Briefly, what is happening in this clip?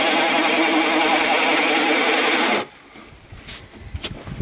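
Cordless drill with a hole saw cutting holes through the plate, running steadily in three spells with short pauses between.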